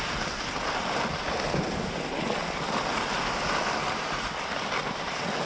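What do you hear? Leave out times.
Steady rush of wind over the microphone from skiing fast, with the hiss of skis gliding over groomed snow, swelling and easing a little from moment to moment.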